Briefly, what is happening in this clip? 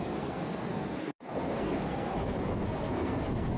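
Heavy rain pouring steadily in a dense, even hiss, with some wind on the microphone.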